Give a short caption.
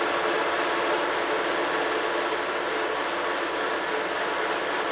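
Tractor engine running steadily under way at road speed, heard close up from on board, an even drone with its exhaust note and road noise.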